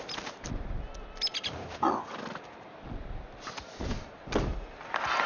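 Several dull thumps with sharp clicks, and a short animal call about two seconds in. Applause starts near the end.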